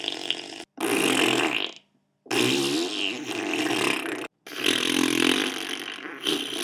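A run of long fart sounds, one after another, each cut off sharply, with a half-second of silence about one and a half seconds in.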